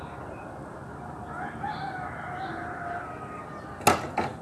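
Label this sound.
rooster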